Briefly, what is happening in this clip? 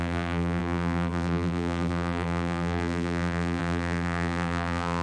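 Steady road and wind noise of a car driving at highway speed, heard from inside the cab.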